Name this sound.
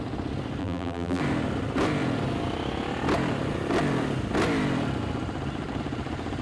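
motorcycle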